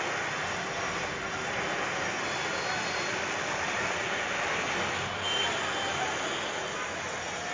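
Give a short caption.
Busy city road traffic with vehicles honking.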